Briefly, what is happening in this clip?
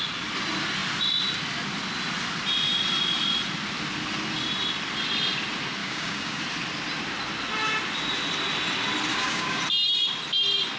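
Road traffic running past, with vehicle horns tooting again and again.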